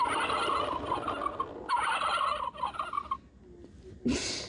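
Pull-cord 'The Farmer Says' farm-animal toy playing its recorded turkey gobble through its small speaker. The gobble ends about three seconds in, followed by a brief handling noise.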